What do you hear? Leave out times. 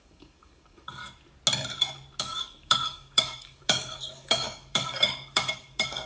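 Metal fork and spoon clinking and scraping against a ceramic plate.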